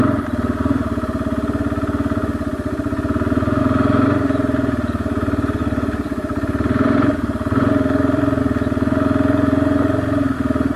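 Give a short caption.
Kawasaki Brute Force 300 ATV's single-cylinder engine running as the quad is ridden along a trail.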